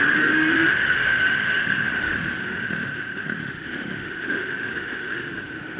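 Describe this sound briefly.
Dirt bike engine running under way, its pitch rising and dropping in steps as the rider accelerates up through the gears and backs off, with two strong pulls.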